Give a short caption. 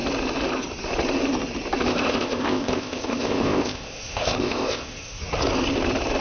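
Mountain bike riding down a dirt trail: tyres rolling over dirt and rock, the bike rattling, and wind rushing over the microphone, with a few brief dips in the noise.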